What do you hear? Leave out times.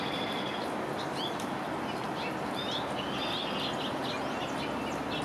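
Small birds chirping and calling, short repeated calls scattered throughout, over a steady hiss of rain.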